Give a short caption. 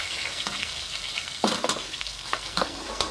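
Koi fish sizzling in hot mustard oil in a metal kadai, with a metal spatula knocking and scraping against the pan as the fried fish are lifted out.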